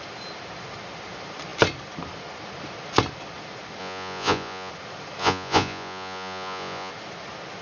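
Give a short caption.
A cleaver chopping carrot and green bell pepper on a wooden cutting board.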